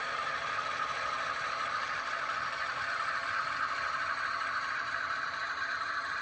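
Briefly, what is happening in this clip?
HO scale model diesel locomotives passing, with a steady diesel engine sound and a rattle of wheels on the track.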